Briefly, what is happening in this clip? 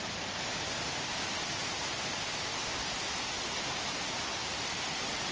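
Waterfall pouring down a steep rock face: a loud, steady rush of falling water splashing onto the rocks.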